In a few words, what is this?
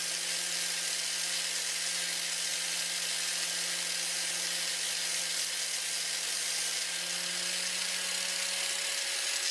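angle grinder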